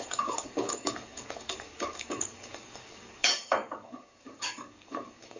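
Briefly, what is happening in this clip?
Metal ladle clinking, knocking and scraping against a large metal wok as a thick sauce is stirred, in irregular clatters. A faint steady high tone runs underneath.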